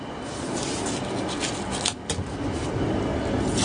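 3M blue painter's masking tape being pressed and rubbed down onto a car's painted panel by hand, with a rasp of tape pulling off the roll near the end.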